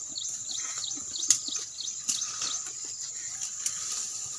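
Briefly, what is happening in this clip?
Birds chirping over a steady high hum, with scattered short clicks and snaps throughout.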